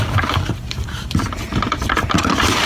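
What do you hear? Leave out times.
Thick slime being squished, pulled and kneaded by hand.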